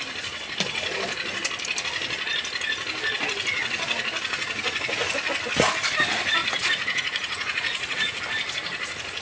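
Milk squirting from a cow's teats into a pail during hand milking, jet after jet in a quick, even rhythm. A single knock sounds about five and a half seconds in.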